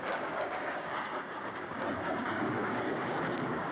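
Jet roar of SAAB JAS 39 Gripen fighters in flight, each driven by a single Volvo RM12 turbofan: a loud, steady rushing noise, with a few brief sharp clicks.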